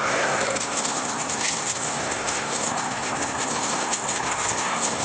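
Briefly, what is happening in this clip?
Young German shepherd puppies play-fighting.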